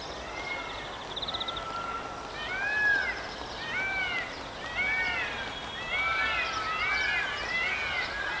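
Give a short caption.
A chorus of animal calls.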